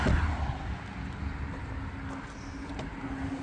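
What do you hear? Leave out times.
Road traffic passing by: two rising-and-falling swells of vehicle noise over a low rumble and a steady hum.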